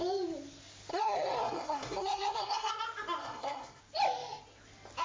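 A baby laughing in a string of high-pitched giggles and squeals.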